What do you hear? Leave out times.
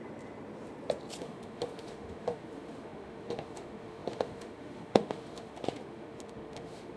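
Footsteps in white thong-style wedge sandals on a wooden floor: about a dozen irregular taps and soft slaps.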